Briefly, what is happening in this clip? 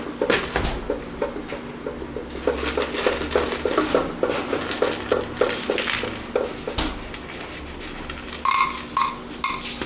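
Spoon and dish clinking and scraping as a dog's meal is prepared in its bowl.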